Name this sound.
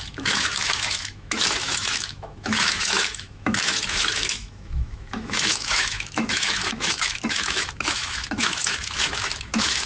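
clams in wok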